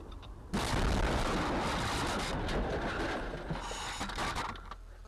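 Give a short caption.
A car colliding head-on with an oncoming truck, heard from the dashcam inside the car.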